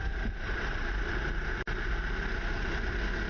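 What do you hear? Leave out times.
Go-kart engine running hard while lapping a track, heard from on board the kart, with a steady high engine note that barely wavers and a strong low rumble.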